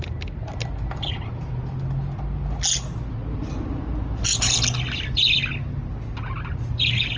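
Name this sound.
budgerigar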